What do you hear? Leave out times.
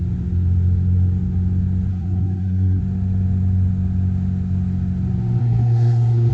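Outboard motor on an inflatable boat running steadily under way.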